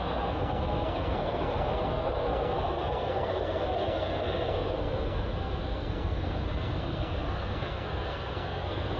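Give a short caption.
GP38-2 diesel-electric locomotive's EMD 16-cylinder two-stroke engine working flat out as it hauls a heavy train of scrap steel cars toward the listener.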